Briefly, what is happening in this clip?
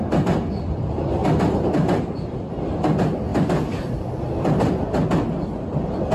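Container freight train's flat wagons rolling past close by, the wheels clattering over rail joints in a steady, repeating clickety-clack over a continuous rumble.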